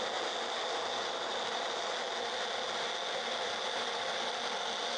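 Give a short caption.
Bullet-style personal blender running steadily, its motor whirring with a steady high whine as it blends frozen berries and yogurt into a thick smoothie.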